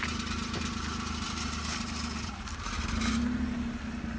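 Maruti 800's three-cylinder engine idling steadily through a custom valvetronic exhaust, its note rising slightly for a moment about three seconds in.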